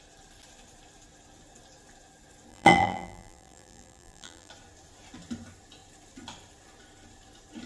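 A metal spoon striking a steel cooking pot while cooked dal is scooped out: one loud ringing clang about two and a half seconds in, then a scatter of lighter clinks and taps.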